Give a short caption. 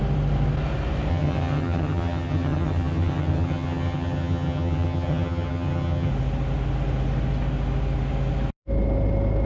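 Diesel machinery running steadily: a tractor driving a Patz vertical TMR mixer, its twin screws turning as hay is dumped in, with a Kubota skid steer loader's engine running alongside.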